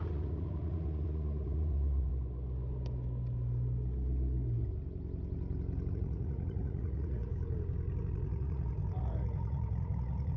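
Dodge Scat Pack's 392 (6.4-litre) HEMI V8 running through a catless full-catback exhaust, a steady deep exhaust note that steps down in pitch about four and a half seconds in.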